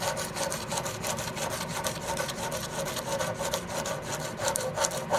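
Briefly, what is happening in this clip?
Sandpaper wrapped around a file rubbed rapidly back and forth over a steel buckhorn rear sight held in a vise: a continuous, even scratchy rasping of many quick strokes, smoothing off burrs as the sight is prepared for metal finishing.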